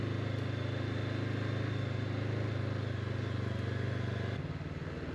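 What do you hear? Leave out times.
Honda CB500X's parallel-twin engine running steadily on the move.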